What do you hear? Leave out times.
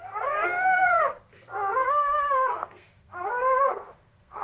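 Newborn chocolate Labrador puppy crying.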